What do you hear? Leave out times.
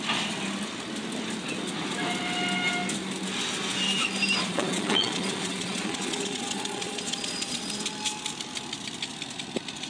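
Freight cars rolling slowly past on jointed track: wheels clicking and clanking over the rail joints, with short metallic wheel squeals now and then.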